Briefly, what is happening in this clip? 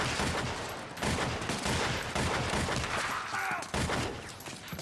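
A handgun shootout: repeated pistol shots fired at uneven intervals, each with a short echo off the street.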